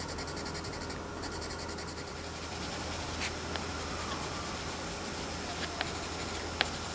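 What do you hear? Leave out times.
Coloured pencils shading on drawing paper: a steady run of fine, scratchy strokes.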